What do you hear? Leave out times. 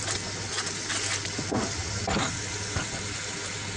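Onion being peeled and cut with a chef's knife on a wooden cutting board.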